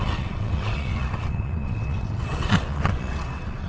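Inline skate wheels rolling on concrete: a steady rumble with a faint thin high whine, and two sharp clicks close together about three seconds in.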